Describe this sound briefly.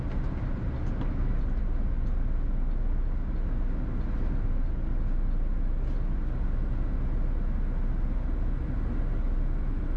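Inside a city bus: steady engine and road rumble, heaviest in the low end.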